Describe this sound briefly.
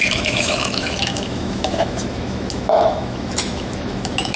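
Liquid poured over ice into a glass mason jar.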